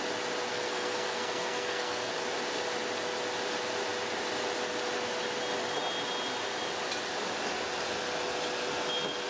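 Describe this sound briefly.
A steady electric motor whine runs throughout.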